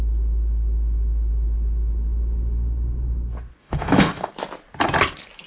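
Steady low rumble of road and engine noise inside a moving car's cabin. It cuts off suddenly, and a few sharp knocks and rustles follow.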